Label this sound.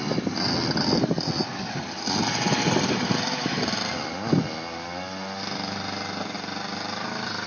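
go-kart engine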